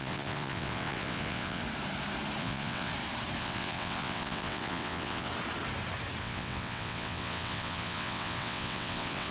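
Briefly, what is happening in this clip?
Four-wheel-drive vehicles fording a shallow river: engines running low and steady while water rushes and splashes around the wheels.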